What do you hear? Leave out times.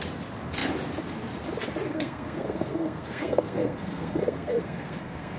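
Domestic flying pigeons cooing.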